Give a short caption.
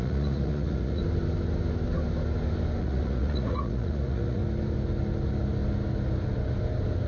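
1970 Chevy C50 dump truck engine running, heard from inside the cab.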